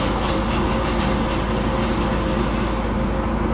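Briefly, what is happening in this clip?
Gunshots echoing in an indoor shooting range over a steady background hum.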